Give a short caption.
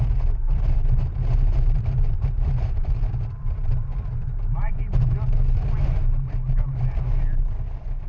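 Honda Goldwing GL1800 motorcycle with its flat-six engine, riding steadily at road speed, heard as a heavy, even low rumble with wind noise on the microphone.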